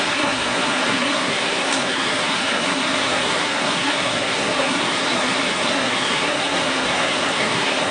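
Steady mechanical hum with a hiss, unchanged as the TIG arc goes out, and one faint click about two seconds in.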